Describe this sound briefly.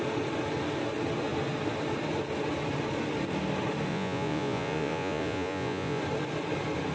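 Deep-frying oil in a large wok sizzling with a steady, even hiss.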